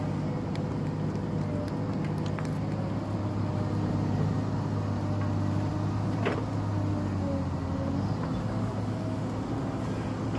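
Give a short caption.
Tracked hydraulic excavator's diesel engine running steadily under load while it digs, with a wavering whine over it. Several sharp knocks.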